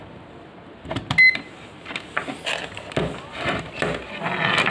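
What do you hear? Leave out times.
Plastic clicks, taps and scraping from handling a ZOYI ZT-QB9 clamp meter and pulling its test lead out of the input jack. The clicks are scattered.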